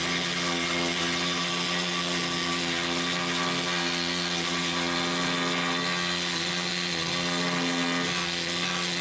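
Ingersoll Rand pneumatic needle scaler running continuously against a rusty steel truck frame rail: a steady, rapid, buzzing hammer as the needles knock rust and scale off the metal.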